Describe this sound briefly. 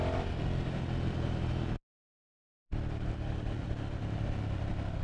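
Motorcycle engine running on the move.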